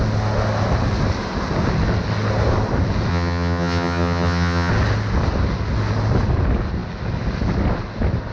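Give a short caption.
Small turboprop plane's engines running at high power with a steady low propeller hum as it begins its takeoff roll.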